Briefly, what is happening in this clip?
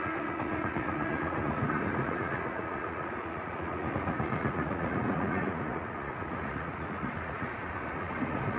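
Express train's passenger coaches passing close by at high speed.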